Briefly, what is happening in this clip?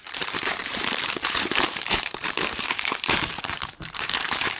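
Clear plastic packaging crinkling and crackling continuously as it is handled and unwrapped by hand.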